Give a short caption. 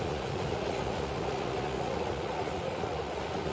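Osaka Municipal Subway Midosuji Line 21 series train running between stations in the tunnel, heard from inside the car: a steady rumble of wheels on rail.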